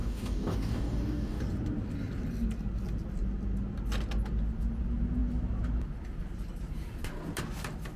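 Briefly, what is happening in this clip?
Retro toast-sandwich vending machine at work.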